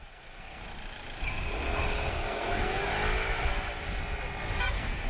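Small 49cc scooter engine pulling away: it is quiet at first, then about one and a half seconds in it picks up with a rising whine and settles into a steady run.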